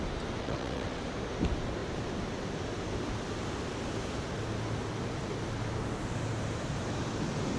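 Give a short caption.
Steady rushing of a fast mountain creek, an even wash of noise.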